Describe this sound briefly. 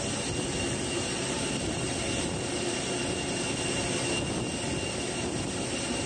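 Loud, steady machinery drone with a thin high whine on top: the combined running noise of a fuel truck and an Airbus A320 during refuelling.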